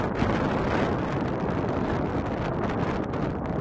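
Wind rushing over the microphone, a loud steady roar for about four seconds that dies away at the end.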